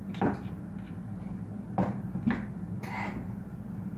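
A few short, sharp clicks or knocks, irregularly spaced, over a steady low hum.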